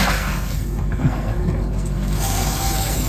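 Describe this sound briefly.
Crushed malt grain poured from a plastic scoop into the mash water of an electric brewing kettle while doughing in: a steady pouring hiss, with the scoop scraping and knocking as it is refilled from the grain bucket.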